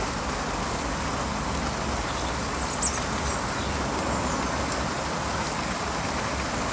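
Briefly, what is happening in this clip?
Steady rain, a faint even hiss.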